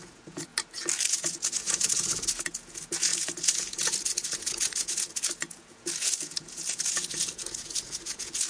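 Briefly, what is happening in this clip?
Parchment paper crinkling and rustling in dense, rapid crackles as it is wrapped around a log of cookie dough and pressed tight with a plastic bench scraper.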